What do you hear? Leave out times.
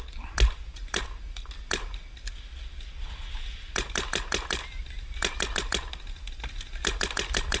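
Paintball markers firing.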